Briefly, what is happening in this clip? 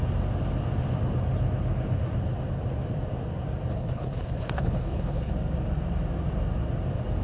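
Vehicle's engine and tyre noise heard from inside the cab while driving at about 30–37 km/h.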